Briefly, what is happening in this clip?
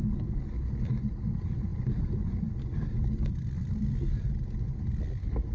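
Wind rumbling across the microphone of a camera on a cyclocross bike rolling over rough ground, with a few short rattles and clatters from bumps.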